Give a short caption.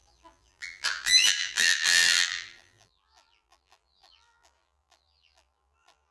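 Chinese francolin calling.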